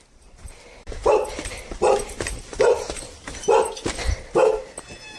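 A dog barking repeatedly: six short, evenly spaced barks, starting about a second in.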